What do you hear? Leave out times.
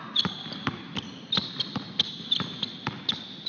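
Basketball dribbled hard on a hardwood gym floor.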